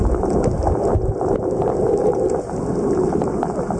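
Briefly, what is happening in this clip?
Underwater ambience picked up by a submerged camera: a steady, muffled rumble of moving water, with faint clicks scattered through it.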